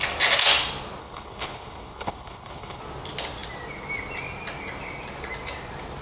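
Light metal clicks and a short scrape as a nut and bolt are fitted by hand through a wheel mounting bracket on a shower chair frame, loudest just under half a second in, then a few small ticks and a faint thin squeak.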